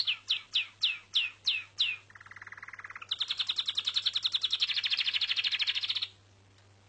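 Domestic canary singing: a fast high trill, then six quick falling notes, a lower trill, and another long fast high trill that stops about six seconds in.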